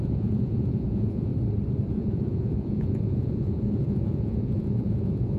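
Steady low rumble of cabin noise inside an Airbus A330-300 airliner in flight, from engine and airflow noise, heard from a window seat.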